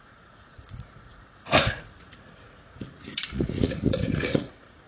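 Small metal clicks and rattles from brass lock pins and a key ring as a Master Lock 27 padlock core is taken apart. There is one sharp click about one and a half seconds in, then a cluster of clattering from about two and a half to four and a half seconds in as the key pins spill out.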